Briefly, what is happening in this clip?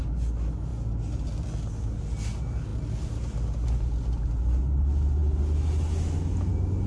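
2009 Maserati Quattroporte's V8 engine heard from inside the cabin, running low.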